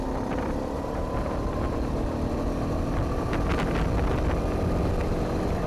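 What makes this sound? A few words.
go-kart engine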